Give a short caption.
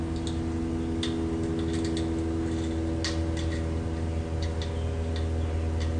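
Scattered small, irregular clicks as a ring terminal and its screw are fitted by hand to the switched terminal of a tractor voltage regulator.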